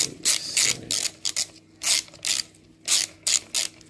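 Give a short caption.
Hand ratchet with a 10 mm socket clicking as bolts on a water pump's thermostat housing are tightened.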